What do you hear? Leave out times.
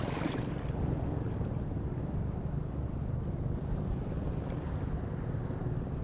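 Small boat's engine running steadily, with wind buffeting the microphone and waves washing around the hull; a few short splashes or knocks stand out.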